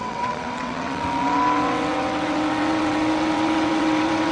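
Sunon KD1208PTS1-6 12 V DC cooling fan, running from a PC power supply, spinning up about half a second in. Its hum rises in pitch and then holds steady at full speed, noisy.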